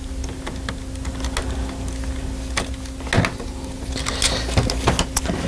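Light plastic clicks and handling noise as a red-wire harness connector is fitted onto a Bosch dishwasher control module, with one sharper click about three and a half seconds in and a run of small ticks near the end.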